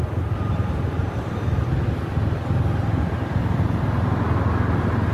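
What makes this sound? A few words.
road traffic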